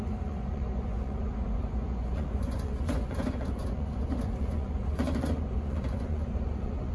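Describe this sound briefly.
A Scania N270UD double-decker bus's five-cylinder diesel engine running as the bus drives, heard from inside the passenger saloon as a steady deep drone.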